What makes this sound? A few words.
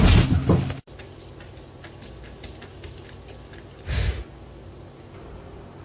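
wardrobe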